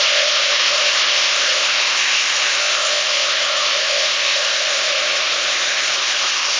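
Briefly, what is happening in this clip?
Steady mechanical whine of a small electric motor, with a sustained tone over a hissing noise.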